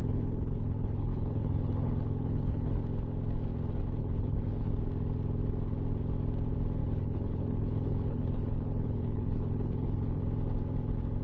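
Harley-Davidson Street Glide's V-twin engine running steadily at cruising speed, a constant low drone with no change in pitch.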